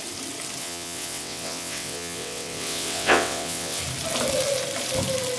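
Sliced onion sizzling in hot oil in a frying pan, stirred with a spatula, with one sharp knock about three seconds in.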